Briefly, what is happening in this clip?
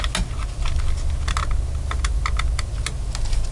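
Scattered light clicks and taps of a precision screwdriver and small screws being fitted into an open MacBook Pro's chassis.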